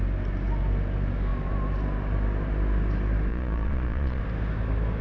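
A small boat's engine running steadily, a low even hum.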